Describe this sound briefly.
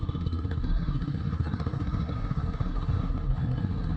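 Royal Enfield Classic single-cylinder motorcycle engine running through a Neo aftermarket exhaust while riding, a loud, heavy bass exhaust note.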